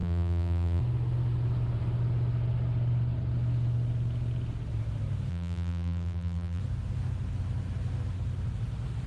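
Charter fishing boat's engine running with a steady low drone, its pitch dropping slightly about four and a half seconds in.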